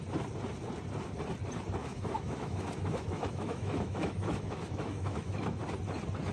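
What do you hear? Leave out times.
Jaw crusher running and crushing stone: a steady machine drone under constant irregular rattling and cracking of rock being broken.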